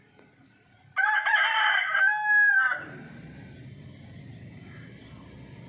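A rooster crows once: a single loud crow about two seconds long, starting about a second in.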